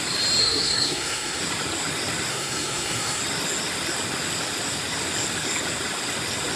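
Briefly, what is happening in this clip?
Small rocky stream running, with night insects calling over it.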